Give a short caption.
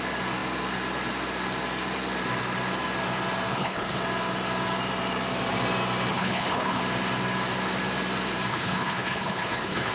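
Kubota B2140 compact tractor's diesel engine running steadily while driving a rotary tiller through a flooded rice paddy.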